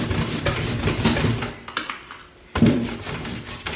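Wax brush scrubbing clear furniture wax onto chalk-painted wood in quick repeated strokes. The strokes pause briefly about two seconds in, then a sharp thump, the loudest sound, starts them again.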